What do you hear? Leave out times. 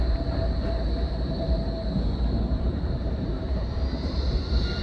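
A rail vehicle running past close by.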